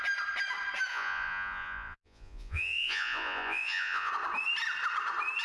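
Grey francolin (teetar) calling loudly: a fast run of repeated high notes, then, after a break about one and a half seconds in, the call given over and over about once a second, each a short rising note followed by a quick descending rattle. A brief low bump sounds just after the break.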